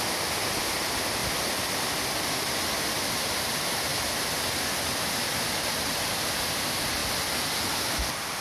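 Steady rushing of water pouring over a rock cascade, an even hiss with no let-up. There is a single low thump near the end.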